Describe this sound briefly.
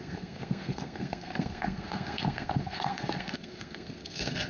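Hand food-prep sounds at a glass mixing bowl: flour scooped in with a ladle.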